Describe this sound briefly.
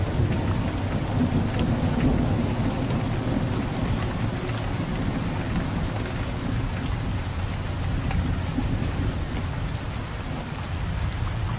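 Steady rain falling on pavement, a continuous hiss of drops.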